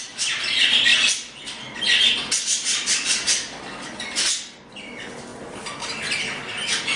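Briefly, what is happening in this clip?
Pet budgerigars chattering without a break, a dense run of short high calls.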